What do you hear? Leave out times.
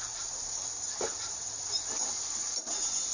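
Chicken liver and gizzard adobo simmering in a frying pan with a steady high sizzle.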